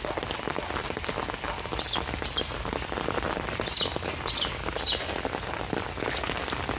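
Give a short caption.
Steady rain falling on leaves and a wet dirt track, a dense patter of drops.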